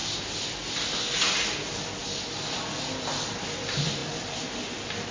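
Chalkboard being wiped clean with a blackboard duster: repeated back-and-forth rubbing strokes of the eraser across the board, erasing chalk writing.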